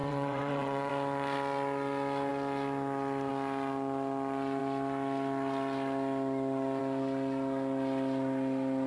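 Aerobatic propeller plane's piston engine and propeller droning at a steady, unchanging pitch as it climbs.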